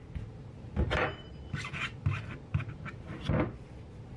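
A few light knocks and clinks of kitchen items being handled on a countertop, such as a butter knife, plate and butter dish set down and picked up, with the loudest knock about three and a half seconds in.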